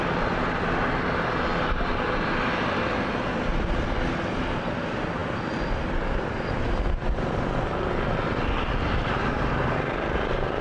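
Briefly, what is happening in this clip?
Boeing 757-200 jet engines at takeoff thrust, heard from a distance as a steady, loud rumble during the takeoff roll and rotation.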